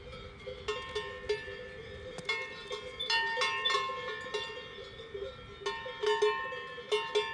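Several cowbells clanking irregularly, each strike ringing on, with the strikes coming thicker in the middle and the loudest a little over five and a half seconds in.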